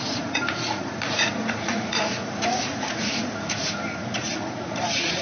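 Metal hibachi spatula scraping across a hot steel flat-top griddle in quick, repeated strokes, over a steady sizzle, with one longer scrape near the end.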